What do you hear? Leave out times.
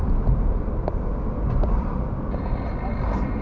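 Car driving through city traffic, heard from inside the cabin through a dashcam microphone: a steady low rumble of road and engine noise.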